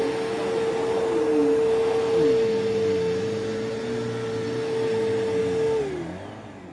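Bissell Powerforce bagless 6579 upright vacuum cleaner running with a steady hum while pushed over a rug. About five and a half seconds in, it shuts off and the motor winds down, fading away.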